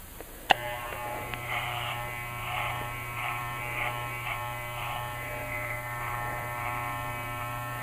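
Corded Wahl electric dog clippers switched on with a click about half a second in, then buzzing steadily while shaving a dog's fur. The sound shifts a little as the blade works through the coat.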